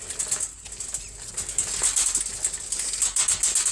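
Bicycle ridden over rough, freshly levelled dirt: a rapid, uneven clatter and rattle from the tyres and frame jolting over the bumps, louder in the second half.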